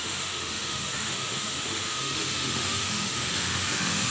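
Small motorcycle engines running and growing slowly louder as the bikes approach through shallow floodwater, over the steady rush of the flooded road.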